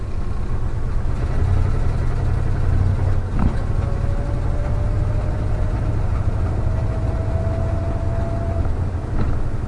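1982 GMC C30 pickup truck driving at low speed, heard from inside the cab: a steady low engine rumble with a faint whine that rises slowly in pitch as it picks up speed. Two short knocks, about four and nine seconds in.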